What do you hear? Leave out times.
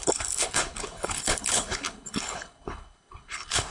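Scissors cutting open a cardboard record mailer: irregular snips and crackles of the cardboard.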